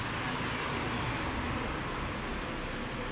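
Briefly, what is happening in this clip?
Road traffic.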